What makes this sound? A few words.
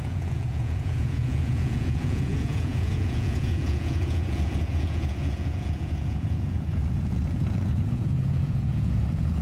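car engine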